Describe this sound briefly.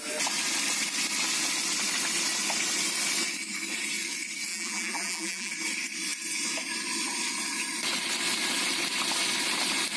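Sumedang tofu deep-frying in a wide wok of hot oil: a steady, dense sizzle and bubbling of the oil. Its tone shifts a few times as the shots change.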